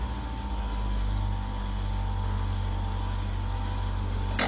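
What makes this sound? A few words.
tile saw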